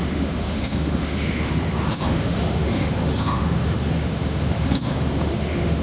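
A bird chirping five times in short, high, slightly falling notes, spaced irregularly about a second apart, over a steady low outdoor background.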